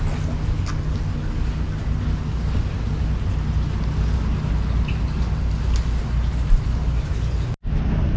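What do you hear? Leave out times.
Steady low rumble of wind buffeting the microphone, with a few faint clicks.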